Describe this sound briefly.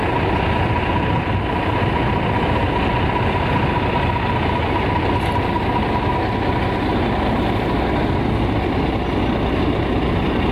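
Heavy vehicle's engine running steadily close by.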